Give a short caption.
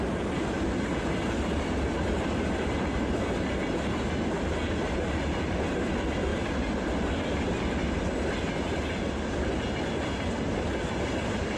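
Freight train wagons (tank cars and open wagons) rolling steadily past at close range, wheels clacking over the rail joints with a faint steady squeal.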